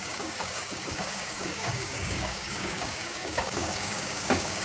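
Maggi noodles simmering in a pan of spiced tomato-and-corn water, a faint steady sizzle, while a wooden spatula breaks up and stirs the noodle cakes. The spatula taps the pan a couple of times in the second half.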